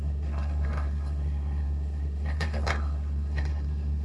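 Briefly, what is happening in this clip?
Mini excavator's diesel engine running steadily under the hydraulics, with a few sharp metallic knocks from the swinging pile-driver attachment.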